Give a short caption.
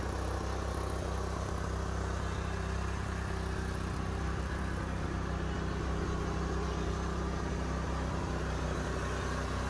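John Deere riding lawn mower's engine running steadily at an even speed.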